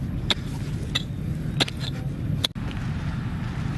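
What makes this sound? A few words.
pick mattock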